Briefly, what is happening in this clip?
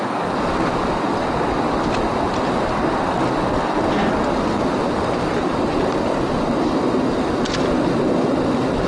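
Steady outdoor background noise, a constant hiss on the microphone.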